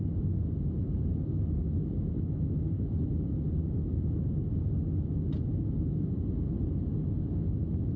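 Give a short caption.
Cabin noise of a Boeing 737-300 at takeoff power, heard from a window seat over the wing: a steady, deep rumble of its CFM56-3 turbofan engines and rushing air as the jet lifts off the runway and climbs out.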